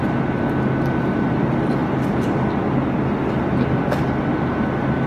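Steady background hum and rush of a restaurant dining room, with a faint steady high whine running through it. A few light clicks come near the middle.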